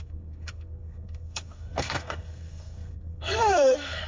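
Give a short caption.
Low steady hum of a car idling, as heard inside the parked car.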